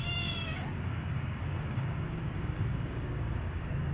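A white kitten gives one short meow, about half a second long, near the start, over a steady low rumble.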